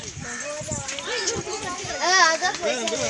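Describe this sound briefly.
Children's voices calling and chattering.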